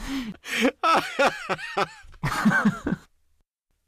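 Laughter in loud bursts, breaking off about three seconds in.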